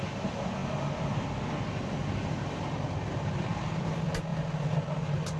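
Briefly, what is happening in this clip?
Running noise of a moving passenger train heard from inside the coach.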